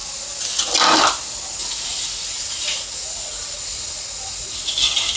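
A metal slotted spoon knocks once against the kadhai about a second in while fried urad dal bhalle are lifted out, over a faint steady sizzle of bhalle frying in hot oil.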